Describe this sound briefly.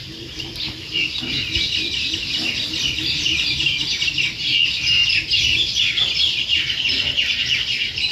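Many small birds chirping and twittering continuously in a dense chorus.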